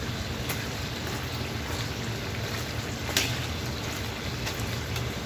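Potato slices deep-frying in hot oil in a two-basket fryer as they begin to brown: a steady sizzle with scattered crackles over a low hum, and one sharper click about three seconds in.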